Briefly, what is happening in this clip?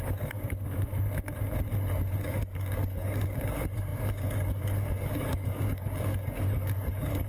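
Steady low rumble of wind and road vibration picked up through a seat-post-mounted GoPro Hero 2 as the bicycle rolls along a concrete path, with many small knocks running through it.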